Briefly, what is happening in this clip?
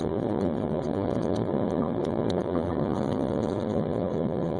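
Steady road and engine noise of a moving car, heard through a dashcam's microphone.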